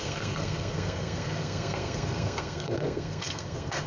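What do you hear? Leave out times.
Batter-coated boiled eggs deep-frying in hot oil: a steady sizzle with scattered sharp pops and crackles.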